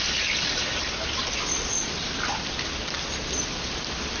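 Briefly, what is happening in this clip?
Small birds chirping in short high notes in the background.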